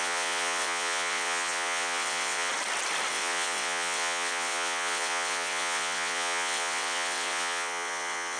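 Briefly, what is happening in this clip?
Shallow winter stream running over rocks beneath ice-edged ledges: a steady rushing, babbling flow of water.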